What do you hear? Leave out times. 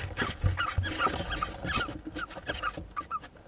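Hoopoe nestlings calling in a nest box with high, noisy squealing calls.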